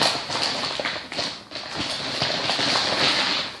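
Glossy plastic mailer bag crinkling and rustling as it is handled and opened, in uneven bursts.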